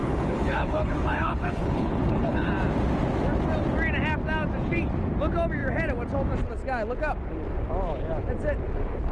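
Wind buffeting the microphone during a tandem parachute descent under an open canopy, a steady low rumble, with voices talking over it.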